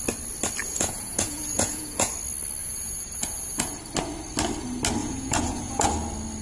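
Hammer driving fence staples into a wooden post to fix barbed wire: a series of sharp strikes about two a second, the loudest five or six in the second half.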